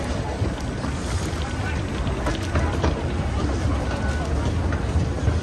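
Busy underground metro station ambience: a steady hubbub of many distant voices over a low rumble, with scattered light clicks and knocks.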